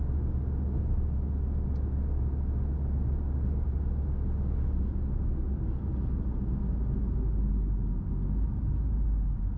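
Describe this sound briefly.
A car being driven.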